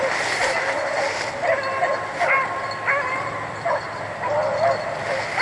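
Rabbit hounds baying and yipping on a swamp rabbit's trail, with many short overlapping cries rising and falling in pitch.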